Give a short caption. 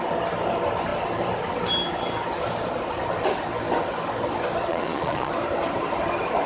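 JR 205-series electric train running, heard from inside the cab: a steady rumble of wheels and running gear.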